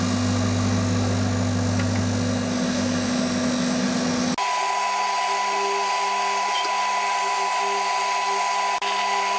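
Bench grinder running with a wire wheel brushing scale off a cast iron casting held against it: a loud, steady whir with a rasping hiss. The sound changes abruptly about four seconds in to another stretch of the same work with a higher steady tone.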